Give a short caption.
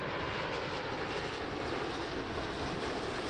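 Boeing 787 Dreamliner on final approach, its twin turbofan jet engines running as the airliner comes in low. The rumble grows louder as it nears.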